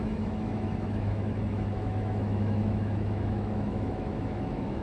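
Steady low hum with a faint hiss from a standing passenger train's coaches, running evenly.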